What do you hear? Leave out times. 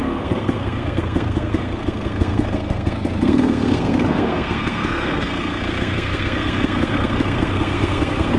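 2023 Husqvarna TX300 two-stroke dirt bike engine running under load, pitch rising and falling with the throttle.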